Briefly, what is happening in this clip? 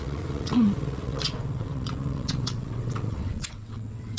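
Close-up eating sounds: chewing and mouth smacks as chicken and rice are eaten by hand.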